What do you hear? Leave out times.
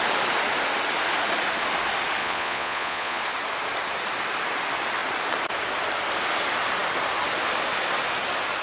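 Surf washing on a sandy beach: a steady, even hiss of breaking waves with no let-up.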